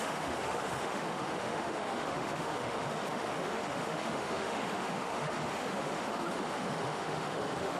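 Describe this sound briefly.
Shallow, clear stream running over stones.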